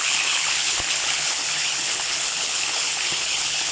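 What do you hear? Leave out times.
Tuna pieces deep-frying in a pan of hot oil: a steady, even sizzle.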